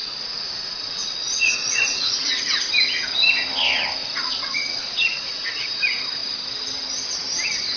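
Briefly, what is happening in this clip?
A steady high-pitched insect trill, with small birds chirping in flurries of short calls.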